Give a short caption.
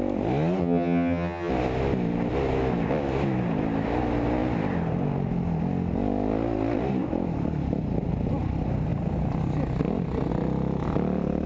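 Dirt bike engine ridden along a trail, its revs rising and falling over and over as the rider works the throttle and gears.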